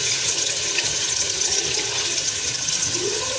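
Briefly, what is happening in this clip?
Chopped onions dropped into hot cooking oil, frying with a sizzle that starts suddenly and slowly eases.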